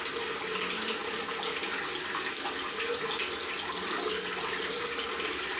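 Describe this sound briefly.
Water from a mixer tap running in a steady stream into a ceramic washbasin and down the open drain: a constant rushing hiss that does not change.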